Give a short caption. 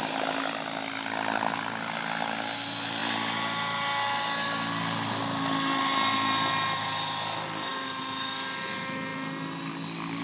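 Logo 800 electric radio-controlled helicopter flying 3D aerobatics: a steady high whine over rotor noise whose pitch keeps shifting.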